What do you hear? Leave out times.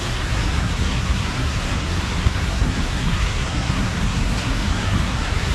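Steady rush of a waterfall's falling water, an even noise without breaks.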